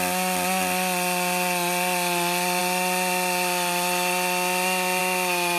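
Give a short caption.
Stihl 500i fuel-injected two-stroke chainsaw running at full throttle while cutting through a log, a steady high engine note.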